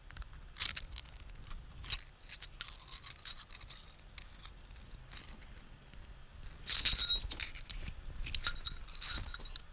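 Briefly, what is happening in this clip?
Thin metal wire of a wire sculpture jingling, clicking and scraping in scattered bursts.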